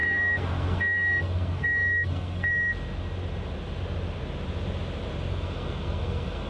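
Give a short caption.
Diesel engine of a hi-rail excavator running steadily at idle.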